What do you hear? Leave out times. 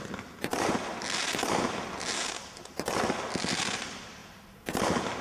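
A 19-shot Category 2 combination roman candle firework cake ('Ninjas' by Brothers Pyrotechnics) firing shot after shot.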